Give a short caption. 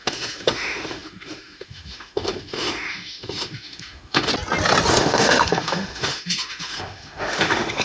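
Fired terracotta pot shards clattering and scraping against each other as they are picked up from a heap and laid down, in irregular bursts of clinks and sharp knocks.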